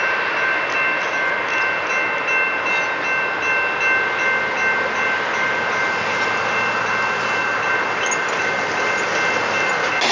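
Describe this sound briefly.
Double-stack intermodal freight cars rolling past close by, the wheels clattering on the rail joints with some high wheel squeal.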